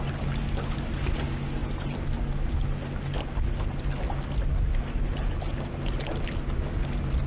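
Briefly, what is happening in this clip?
Water swishing and splashing against the hull of a Precision 18 sailboat under sail, in small irregular splashes over a steady low wind rumble.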